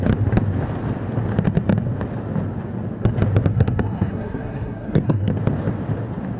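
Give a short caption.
A fireworks display going off without pause: dense sharp cracks and crackling over a steady low rumble of bursts.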